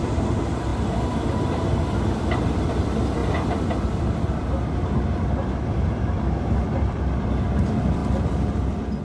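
Combine harvester running: a loud, steady mechanical rumble with a few light knocks about two and three seconds in, falling away at the very end.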